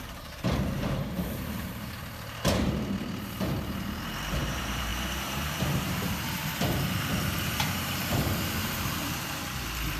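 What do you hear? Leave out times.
Tata 1618 4x4 tipper's diesel engine idling.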